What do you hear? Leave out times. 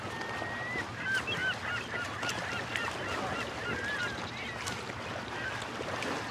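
Many birds calling together: a busy chorus of short squawks and chirps, over a low steady hum.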